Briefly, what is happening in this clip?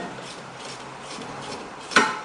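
A steel wrench clinking against the brake caliper and its bolts as the caliper bolts are started by hand. There are a few light clicks.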